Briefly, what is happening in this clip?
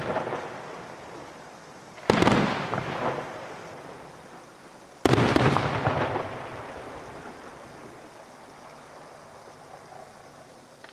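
Aerial firework shells bursting one after another.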